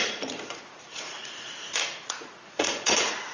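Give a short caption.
Spline roller pressing the rubber spline and metal screen mesh into the channel of an aluminium screen-door frame.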